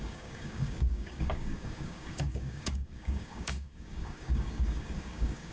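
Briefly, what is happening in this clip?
Computer keyboard typing and mouse clicks picked up by a nearby microphone. They come as irregular low thumps.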